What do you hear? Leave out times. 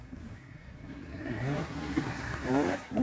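Enduro dirt bike engine revving hard in short blips as the rider works up a muddy climb.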